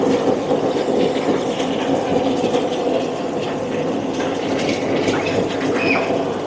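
Water flowing and bubbling in live-seafood holding tanks, a steady rush.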